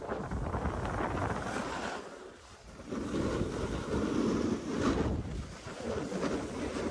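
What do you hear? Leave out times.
Skis sliding and scraping over groomed, packed snow during a downhill run, swelling and fading with each turn, under wind buffeting the microphone.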